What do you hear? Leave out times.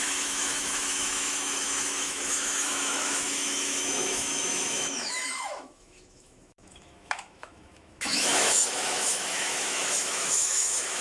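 Electric pressure washer running, its motor whining steadily while the jet sprays the car's radiator and AC condenser through the front grille.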